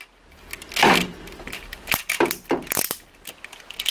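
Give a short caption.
Plastic clicks and snaps from the parts and joints of a Transformers Masterpiece MP-27 Ironhide figure being turned, folded and clipped by hand: scattered sharp clicks at irregular intervals.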